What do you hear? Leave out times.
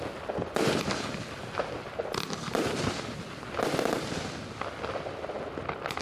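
A 238-shot compound firework cake firing, its shots launching and bursting in quick succession.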